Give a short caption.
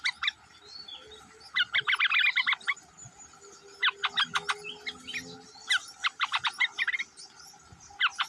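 Bulbul nestlings begging at the nest.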